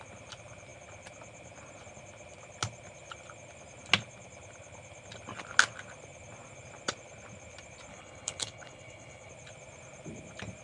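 Cooked crab shells cracking as they are pulled apart by hand and bitten: a handful of sharp, separate cracks, the loudest about four and six seconds in, over a faint steady background hum.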